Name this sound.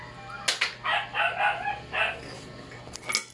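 dog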